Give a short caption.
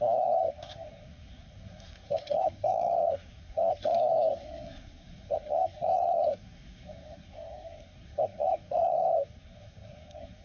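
Spotted dove cooing, a steady series of short coo notes in groups of two or three.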